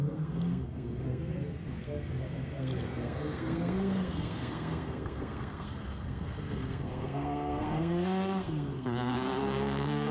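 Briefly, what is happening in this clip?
A competition car's engine revving hard, its pitch climbing and falling back again and again as the driver works the throttle and gears around a cone course.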